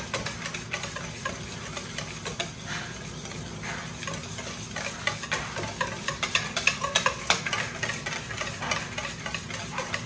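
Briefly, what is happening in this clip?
Wire balloon whisk beating a runny homemade buttermilk ranch dressing in a stainless steel mixing bowl: steady wet swishing with many quick light clicks of the wires against the bowl.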